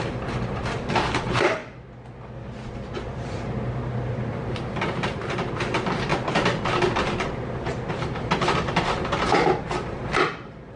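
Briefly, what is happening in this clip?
A chef's knife cutting down through a whole head of green cabbage on a wooden cutting board: two runs of crunching as the blade works through the leaves, each ending in a sharp knock as it hits the board.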